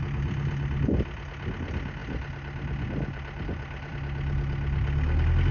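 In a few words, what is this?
skid steer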